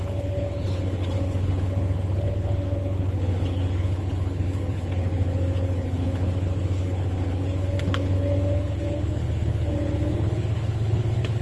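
Ponsse Elephant King forwarder's diesel engine running steadily under load as the laden machine travels slowly, a deep hum with a higher whine over it that wavers a little in pitch.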